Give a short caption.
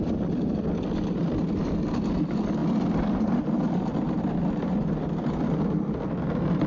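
Steady rolling rumble of a gravity luge cart's wheels on an asphalt track at speed, mixed with wind rushing over the microphone.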